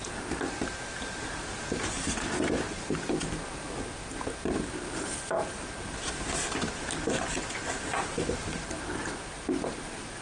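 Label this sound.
wood parts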